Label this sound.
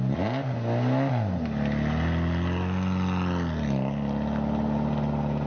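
car engine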